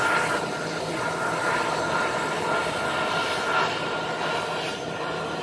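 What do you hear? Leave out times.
Jet airliner's turbofan engines, an Airbus A320-family narrowbody on the ground: a steady rushing noise with a low hum and a thin high whine.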